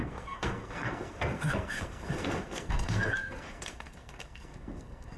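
Hurried footsteps on a hard floor, with scattered knocks and a heavier thud about three seconds in, then dying away.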